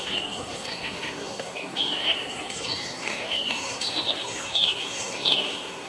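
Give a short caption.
Fieldfare singing.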